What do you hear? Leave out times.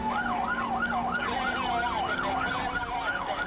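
Police car siren.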